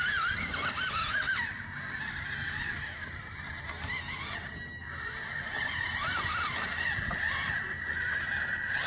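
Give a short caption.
RC rock crawler's electric motor and gearbox whining, rising and falling in pitch with the throttle as the truck climbs rock.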